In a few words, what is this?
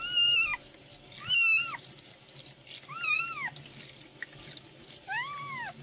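kitten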